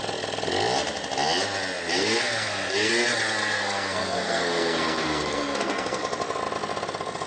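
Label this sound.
scooter engine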